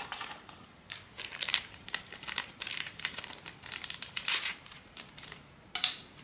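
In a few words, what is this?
packaging wrapper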